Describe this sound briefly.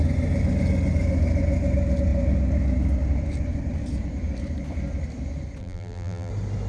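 Engines of classic cars and old trucks running as they drive slowly past.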